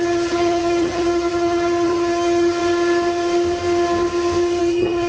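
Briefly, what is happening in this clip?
Passenger train coaches squealing on one steady, loud tone over the rumble of the running train.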